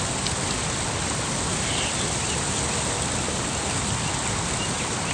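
Steady outdoor background hiss with a few faint, short high chirps.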